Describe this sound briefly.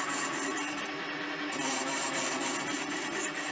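Mini lathe running and machining the compound-slide casting held in its chuck.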